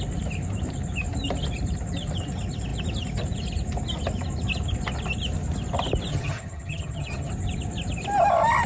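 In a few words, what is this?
animal call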